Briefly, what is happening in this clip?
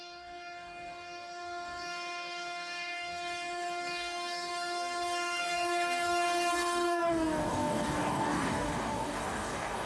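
Shatabdi Express locomotive horn sounding one long, steady blast as the train approaches at full speed, growing louder.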